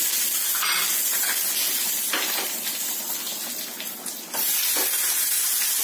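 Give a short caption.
Curry leaves, mustard seeds and dry red chillies spluttering and sizzling in hot oil, the tempering for a sambar.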